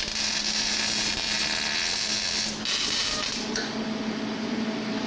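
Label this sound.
welding arc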